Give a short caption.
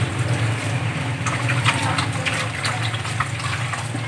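Water splashing and sloshing as a large carp is rubbed and washed by hand in a stainless steel sink, with scattered wet clicks and knocks of the fish against the basin over a steady low hum.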